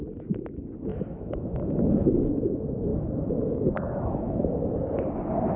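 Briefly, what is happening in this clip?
Foamy whitewater rushing and splashing around a surfboard, picked up by an action camera mounted on the board's nose.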